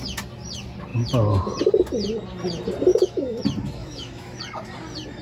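Birds in a racing-pigeon loft: short, high, falling chirps repeating several times a second, with lower calls and a brief voice between about one and three and a half seconds in.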